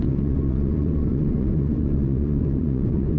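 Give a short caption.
Boeing 737 MAX 8 jet engines and airflow heard from inside the passenger cabin.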